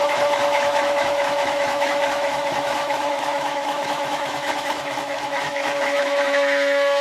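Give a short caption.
Immersion stick blender running steadily in a plastic pitcher of cold-process soap batter.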